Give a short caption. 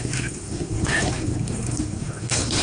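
Small wood campfire crackling and snapping irregularly as it is poked and tended with a stick, with twigs and dry leaves rustling.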